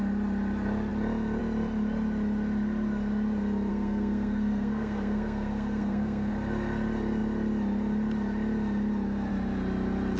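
ATV engine running at a steady pace, its pitch holding nearly constant throughout, with a brief click near the end.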